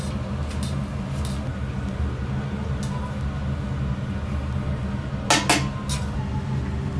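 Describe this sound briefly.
Metal spatula and tongs clinking and tapping against a steel griddle plate in scattered knocks.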